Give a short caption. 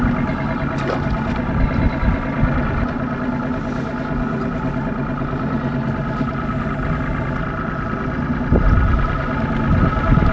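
An engine idling steadily, a constant even hum.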